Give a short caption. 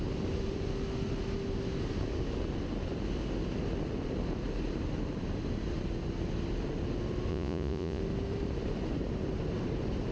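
Sport motorcycle at speed, heard from the rider's seat.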